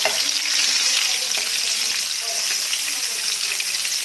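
Steady sizzle of peeled hard-boiled eggs frying in hot oil in a nonstick pan, with a wooden spatula nudging them now and then.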